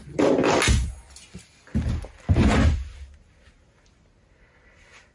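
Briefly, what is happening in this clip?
Metal clunks and scrapes of a hooked wire tool and steel exhaust springs being worked on a snowmobile muffler.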